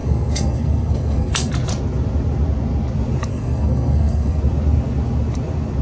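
Steady low mechanical hum, with a few light clicks and taps scattered through it.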